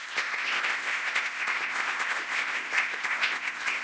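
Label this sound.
applause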